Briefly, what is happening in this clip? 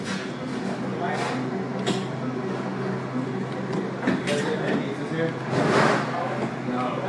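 Claw crane machine being played: a steady machine hum with scattered clicks and knocks from the claw and controls, and background voices in a public room.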